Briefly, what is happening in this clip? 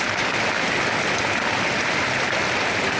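Heavy rain falling steadily, an even hiss of downpour with fine scattered ticks of individual drops.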